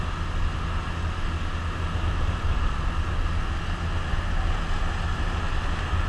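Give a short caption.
Suzuki GZ150 motorcycle's single-cylinder four-stroke engine running at a steady cruise, heard from a helmet-mounted camera. Wind rumbles low over the microphone.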